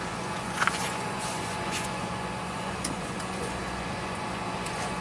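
Engine idling steadily, with two sharp clicks just under a second in.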